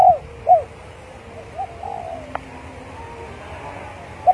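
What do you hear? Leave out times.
Spotted dove cooing.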